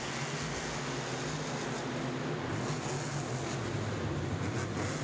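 Grave Digger and Gas Monkey Garage monster trucks racing at full throttle. Their supercharged engines make a loud, steady engine note that wavers in pitch as the drivers work the throttle.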